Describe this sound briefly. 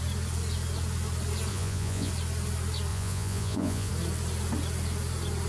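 A honeybee swarm humming, a steady low drone of many wings.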